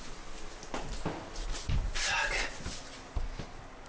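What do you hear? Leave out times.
A heavy lithium battery pack being handled and set down on a van floor: scattered knocks and rubbing.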